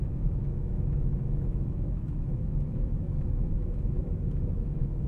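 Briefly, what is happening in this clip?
Low, steady drone from inside the cabin of a 2023 Bentley Flying Spur Speed at cruise.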